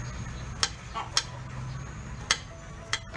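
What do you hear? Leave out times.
Kitchen knife clicking against a ceramic plate as garlic and shallots are cut on it.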